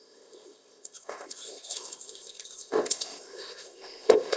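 Water trickling and dripping as potting soil in concrete plant pots is watered, starting about a second in, with a sharp knock near the end.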